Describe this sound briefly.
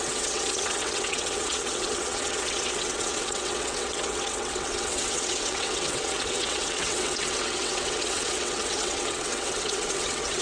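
Battered tilapia fillets deep-frying in hot oil in a cast-iron skillet: a steady bubbling sizzle.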